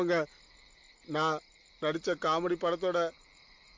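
A man speaking in several short phrases over a steady, high-pitched chirping of night insects.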